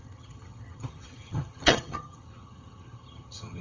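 A few knocks of kitchenware being handled, the loudest a sharp clank about two seconds in.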